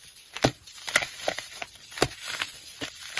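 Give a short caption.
Hands crushing and crumbling chunks of crispy baking soda.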